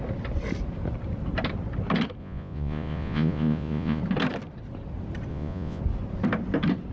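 Plastic and foam packaging being pulled and torn off a new lawnmower's handle: irregular crinkling and rustling strokes, with a short squeaky stretch about three and a half to four and a half seconds in.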